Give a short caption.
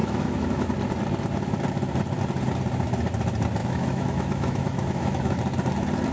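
A 1000-horsepower drag-race engine in a 1950s Chevy drag car idling loudly while the car creeps along. Its pitch rises and falls with light throttle blips several times.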